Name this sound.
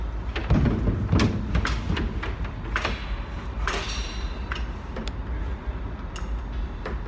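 knocks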